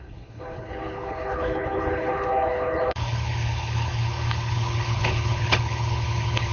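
A horn sounds a steady, held chord of several tones for about two and a half seconds, then cuts off abruptly. After that a steady low hum continues, with a few faint clicks.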